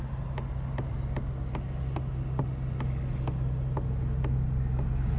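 Farmtrac Champion tractor's diesel engine running steadily as the tractor drives along, growing slightly louder, with a light regular ticking about two and a half times a second.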